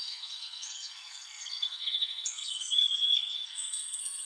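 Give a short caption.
Several songbirds singing at once in woodland: overlapping high whistles, chirps and rapid trills.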